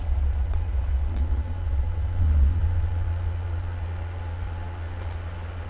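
A computer mouse clicking a few times, with a double click near the end, over a faint steady low hum.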